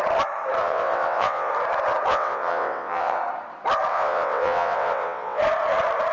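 Small dogs barking and yipping loudly, almost without a break, with a short lull about three and a half seconds in.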